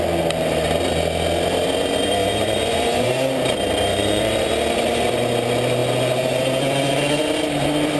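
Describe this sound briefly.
Racing kart's two-stroke engine heard onboard while lapping, its pitch falling and climbing again and again as the driver lifts off into corners and accelerates out of them.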